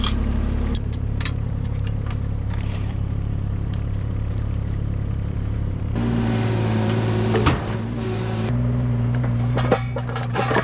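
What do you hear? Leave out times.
Engine of rock-clearing machinery running steadily, its note stepping up and down a few times with changing load.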